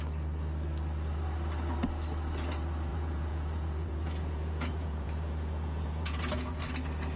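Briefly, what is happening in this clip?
Bobcat E26 mini excavator's diesel engine running steadily, with scattered irregular clinks and scrapes from the bucket working among rock and stones.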